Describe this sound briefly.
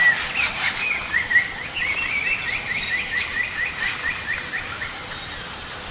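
Birds chirping and calling in short trills over a steady outdoor background.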